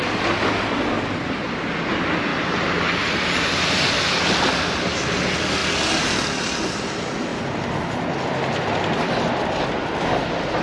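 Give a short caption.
Steady, continuous rumble of vehicle noise.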